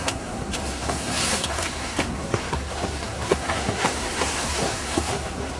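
Small boat's engine running steadily as a low hum, with scattered light clicks and taps.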